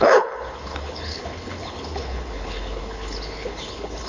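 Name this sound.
dog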